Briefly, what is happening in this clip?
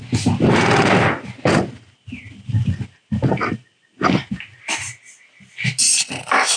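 Handling noise at a hobby workbench: irregular thumps and rubbing as the camera is moved and bumped about.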